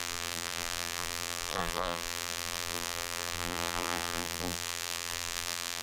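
Chicken frying in a pan on the stove, a steady sizzle. Two sharp knocks of a utensil against the pan about one and a half seconds in, with a few fainter knocks later.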